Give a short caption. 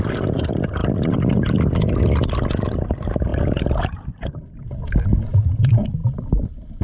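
Water noise picked up by an underwater camera.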